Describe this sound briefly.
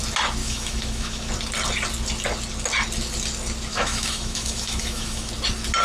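Sliced onions sizzling lightly in a nonstick skillet while a metal utensil stirs them. Scattered clicks and scrapes of the utensil against the pan.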